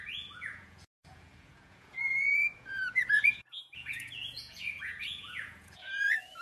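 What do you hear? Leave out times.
White-rumped shama singing in phrases of rapidly varied whistled notes, broken by short gaps.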